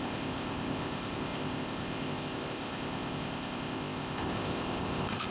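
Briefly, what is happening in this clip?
Steady rush of white water pouring over a river weir, with some wind on the microphone.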